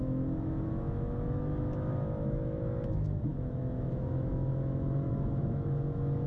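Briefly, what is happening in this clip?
BMW M2 F87's 3.0-litre turbocharged straight-six with a performance exhaust, heard from inside the cabin under hard track driving. The engine note climbs through the revs and drops back at each gear change of the six-speed manual, over and over.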